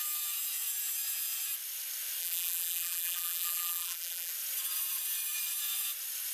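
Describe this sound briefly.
Angle grinder with a thin cut-off wheel cutting through spot and tack welds in the sheet-steel radiator support, a loud harsh grinding with a high whine.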